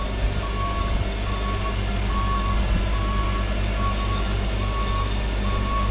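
Truck's reversing alarm beeping evenly, a little more than one beep a second, over the steady low drone of its running engine as it backs up.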